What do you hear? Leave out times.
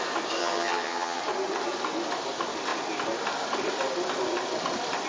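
Stainless-steel sesame roller mill running: a steady, loud mechanical noise with a dense patter of small clicks and rattles.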